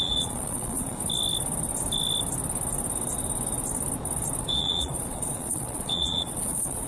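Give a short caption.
Crickets chirping.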